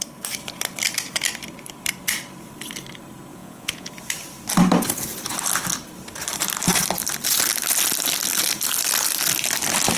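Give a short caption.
Plastic packaging crinkling and rustling while small plastic shaver parts are handled, with light clicks and taps throughout.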